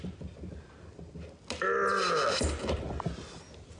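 Pliers working a veered brad nail back out of a wooden board: light clicks and scraping of the pliers on the nail, then a squeak about halfway through, lasting about a second, with a pitch that rises and falls.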